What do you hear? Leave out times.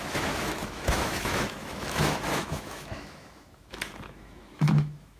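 Thin Dyneema (cuben fiber) tent fabric crinkling as it is bundled up and pushed aside.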